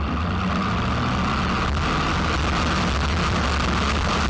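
Demolition derby car's engine running loud and unmuffled through open exhaust stacks that come straight up through the hood, heard up close. It makes a steady low rumble with a rasp that grows a little stronger about one and a half seconds in.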